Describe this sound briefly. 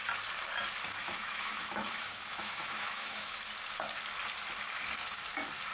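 Fried chicken pieces sizzling in a pan of hot yogurt-and-chilli masala as they are stirred in, with a spoon knocking and scraping against the pan several times.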